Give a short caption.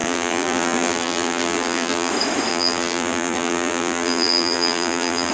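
A steady chorus of insects buzzing and chirring in tropical forest.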